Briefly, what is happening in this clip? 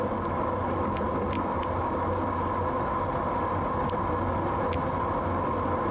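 Steady rush of wind and road noise on a bicycle-mounted camera while riding, with a constant hum underneath and a few faint clicks.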